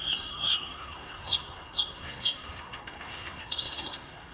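Wild birds calling: a couple of short chirps, then three sharp downward-sliding notes about half a second apart, and a quick high trill near the end.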